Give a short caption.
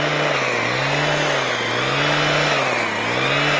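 Small petrol hedge trimmer engine running under load.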